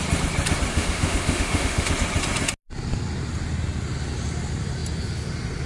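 Road traffic noise with a low rumble of passing vehicles. The sound drops out for a split second just before the midpoint, then swells louder for about a second as a vehicle passes, and settles into a steadier, quieter hum.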